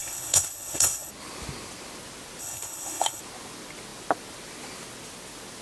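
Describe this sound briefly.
Scattered sharp metallic clicks and taps of a steel punch against a stainless pistol slide.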